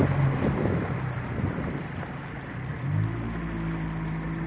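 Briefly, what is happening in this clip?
Small fishing boat's engine running steadily under way, over wind and water noise.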